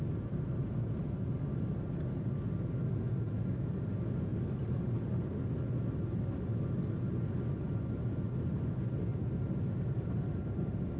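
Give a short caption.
Steady rumble of a Boeing 777-200's engines and airflow heard inside the passenger cabin.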